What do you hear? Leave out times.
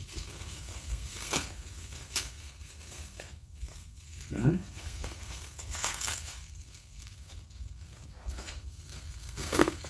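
Bubble wrap crinkling as packing tape is cut off it with a box cutter, in irregular sharp crackles and rustles.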